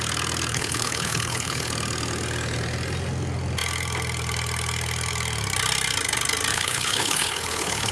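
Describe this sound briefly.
Clark CA-1 airborne bulldozer's four-cylinder water-cooled Waukesha FC engine running steadily while the little tracked dozer is driven.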